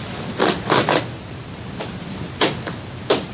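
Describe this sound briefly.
Short scratchy crinkles of plastic as a ferret tugs at a stuffed toy wedged in a corrugated plastic tube, coming in a few small clusters.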